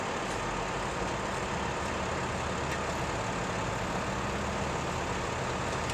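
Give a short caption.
Heavy diesel truck engine idling steadily, with a constant faint whine over it.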